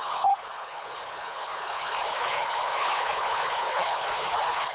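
Steady FM radio hiss with a thin high whine in it, from a two-way radio relaying through an Alinco DR635 set to crossband repeat. One short beep comes about half a second in, and the hiss cuts off suddenly at the end as the squelch closes.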